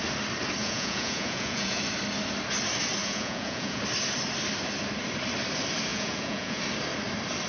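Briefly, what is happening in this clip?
Loaded flatcars of a long freight train rolling past at close range: a steady, loud noise of steel wheels running on the rails, with brief high squeals from the wheels now and then.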